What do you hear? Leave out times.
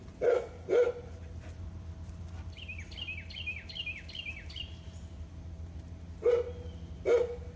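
A dog barking, about nine sharp barks spread out singly and in pairs. Between the barks a bird sings runs of quick, high, falling chirps.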